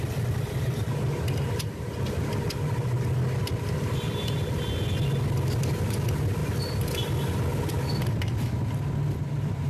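Loud, steady low machine hum with a faint constant whine above it, and a few light clicks scattered through.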